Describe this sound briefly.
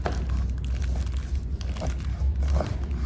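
Large kitchen knife slicing through blanched pork fat and knocking on a wooden cutting board at irregular intervals, with the crinkle of the plastic food glove on the hand holding the fat.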